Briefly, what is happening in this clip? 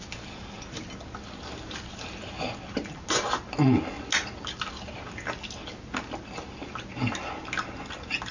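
Close mouth sounds of eating hot-sauced fried chicken wings: wet chewing, lip smacks and sharp clicks of biting, scattered irregularly.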